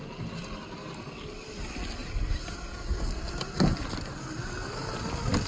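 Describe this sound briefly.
Electric motor and drivetrain of a 1/10-scale Traxxas TRX-4 rock crawler whining, its pitch wavering up and down with the throttle, over wind rumble on the microphone.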